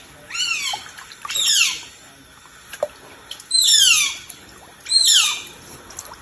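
Asian small-clawed otter chirping: about six high, squeaky calls, each falling quickly in pitch, coming roughly one a second with a short pause midway.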